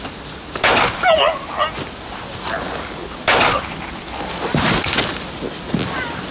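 Two sudden loud bangs about two and a half seconds apart, the first followed by a man's brief wavering cry, then two sharp knocks and rustling as men in soldier's kit with a rifle drop to the ground in a trench of dirt and leaves.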